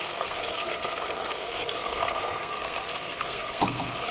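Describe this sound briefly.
Steady sizzling hiss of vegetables cooking in a hot stainless steel pot, broken by three light knocks.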